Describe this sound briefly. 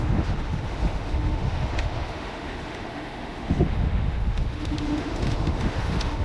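Kaabo Mantis 10 Pro electric scooter's dual hub motors whining steadily under load while the tyres rumble and the scooter rattles over a rough, sandy trail.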